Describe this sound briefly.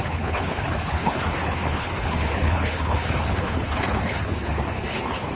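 Bulldozer's diesel engine running steadily with a low drone and a continuous rough clatter.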